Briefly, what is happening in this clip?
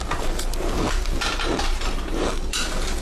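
Shaved ice coated in matcha powder being bitten and chewed close to a lapel microphone: a steady run of sharp, crisp crunches.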